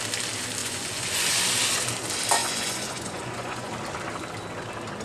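Water poured from a stainless steel saucepan into a hot frying pan of tomato sofrito and rice, hissing and sizzling as it hits the pan. There is a sharp metallic clink about halfway through and another near the end.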